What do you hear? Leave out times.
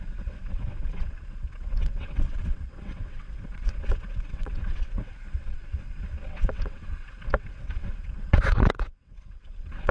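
Mountain bike rattling down a rough dirt trail at speed, with wind buffeting the GoPro's microphone and frequent sharp knocks from the bike jolting over bumps and roots.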